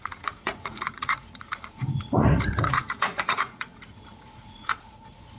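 Plastic-and-metal clicks and rattles of a parallel-to-USB cable's 36-pin connector being handled and pushed into a printer's parallel port, with a louder bump about two seconds in and one last click near the end.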